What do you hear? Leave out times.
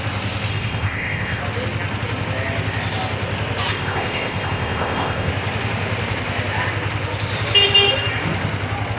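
A small motorbike engine idles steadily with an even low pulse while it is checked on the fuel-injection diagnostic computer.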